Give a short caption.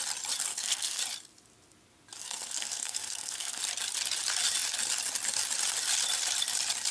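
Stainless wire balloon whisk beating soft butter batter in a glass bowl, the wires clicking and scraping rapidly against the glass.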